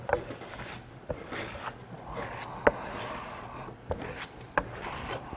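Hand trowel scraping and spreading Venetian lime plaster across a board, with a rubbing hiss that swells in the middle. Short sharp creaks and knocks come at irregular moments from the worn easel holding the board, which is creaking under the trowel's pressure.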